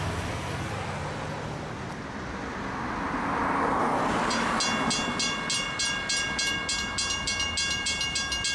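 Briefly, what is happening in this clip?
Mechanical railroad crossing bell ringing.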